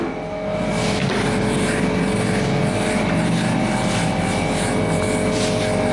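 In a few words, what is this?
whiteboard eraser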